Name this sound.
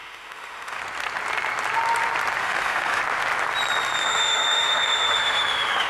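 audience applause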